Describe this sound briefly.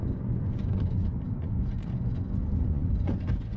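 Car interior noise while driving: a steady low rumble of engine and tyres heard from inside the cabin.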